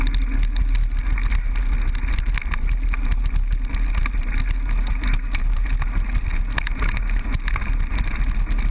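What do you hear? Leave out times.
Mountain bike descending a rocky dirt trail, heard through a handlebar-mounted GoPro: constant wind rumble on the microphone, with a steady clatter of small knocks and rattles as the tyres and bike run over stones.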